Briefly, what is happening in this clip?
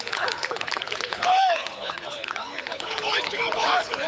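Several people shouting and cheering at once outdoors after a goal in an amateur football match, with a few scattered claps.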